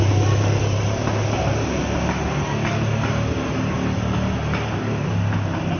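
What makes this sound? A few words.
vehicle engine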